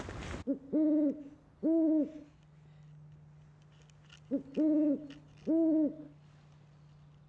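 A bird's hooting call in two phrases, each a short note followed by two longer hoots, the phrases about four seconds apart. Before them, a rustling noise cuts off suddenly about half a second in.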